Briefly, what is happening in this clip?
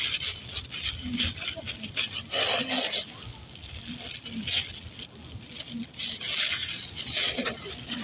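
Plastic gloves and plastic bags rustling and crinkling as pieces of marinated pork are handled and pushed onto metal skewers, in short bursts throughout.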